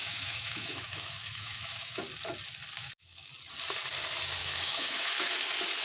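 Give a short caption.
Minced garlic and chopped red chillies sizzling in hot oil in a nonstick frying pan, with a spatula scraping and stirring them in quick strokes.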